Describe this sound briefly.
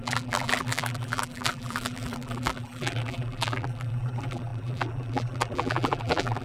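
Food-stall cooking sounds: scattered clicks, crackles and rustling over a steady low electrical hum.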